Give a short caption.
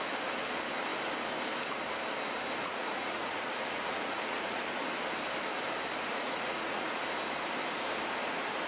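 Diesel fuel rushing from a truck-stop pump nozzle into a semi truck's fuel tank: a loud, steady hiss.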